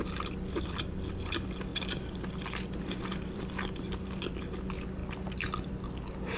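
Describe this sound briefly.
Close-miked chewing and wet mouth sounds of someone eating soft crab and shrimp meat coated in alfredo sauce, with scattered lip smacks and clicks. A steady low hum sits underneath.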